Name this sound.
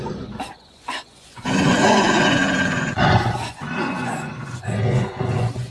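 roar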